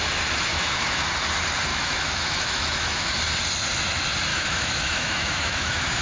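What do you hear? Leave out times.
Passenger carriages of a steam-hauled train rolling past on the rails: a steady, unbroken rumble of wheels on track with a hiss over it.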